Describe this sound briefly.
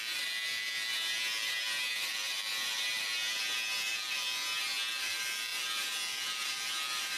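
Electric hair clippers running with a steady buzz as they cut a young boy's short hair.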